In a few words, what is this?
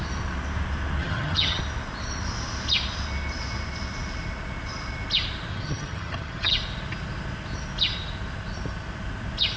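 bird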